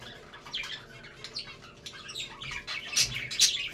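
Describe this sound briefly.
Several budgerigars chattering and warbling, broken up by frequent sharp, high squawking calls.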